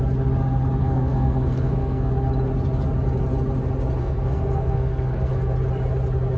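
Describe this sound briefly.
Steady engine hum and road rumble heard from inside a vehicle's cab while cruising on a freeway.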